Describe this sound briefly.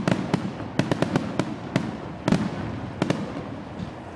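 Fireworks display.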